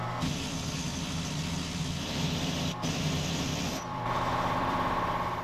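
Pneumatic impact wrench hammering on a red-Loctited piston nut through a 1-13/16-inch socket, with brief breaks in the hammering. It stops near the end as the nut comes off the tilt cylinder rod.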